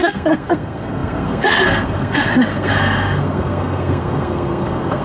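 Steady engine and road noise of a motorhome on the move, with an even low hum that settles in about halfway through.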